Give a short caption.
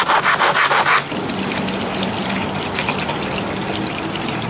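Hand file rasping across the edge of a round wooden disc in quick back-and-forth strokes, with a few short pauses.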